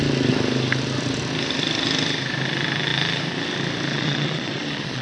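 A motor vehicle's engine running with a steady low hum that slowly fades. A thin high tone sounds for about a second and a half in the middle.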